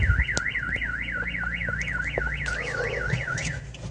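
Aftermarket car alarm siren warbling, its pitch rising and falling about four times a second, set off by the shock sensor after a knock on the dashboard. It cuts off shortly before the end.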